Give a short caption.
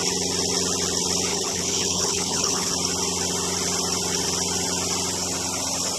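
Piper Comanche PA24-180's four-cylinder Lycoming engine and propeller droning steadily at takeoff power through the takeoff run and climb-out, with a steady hiss of rushing air.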